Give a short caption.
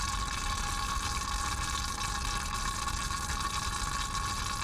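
Vacuum pump running steadily while it draws down a vacuum chamber, heard from inside the chamber as an even, high hiss with a thin steady whine through it. Air is being pulled out of a jar of spiced olive oil, which bubbles as the pressure drops.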